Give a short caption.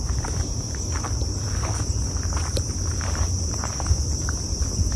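Steady high-pitched insect chorus, a continuous shrill trilling, with the irregular footsteps of someone walking along a nature trail.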